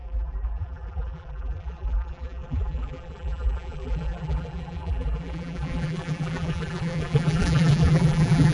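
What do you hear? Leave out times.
English Electric Class 50 diesel locomotives, 16-cylinder engines running, approach, pass close by and draw away hauling a rake of coaches.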